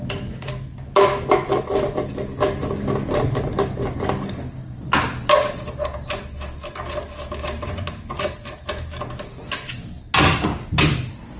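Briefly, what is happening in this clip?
Ratchet wrench clicking in quick runs of fast ticks as fasteners on the engine are worked, broken up by several sharp metallic clanks of tools.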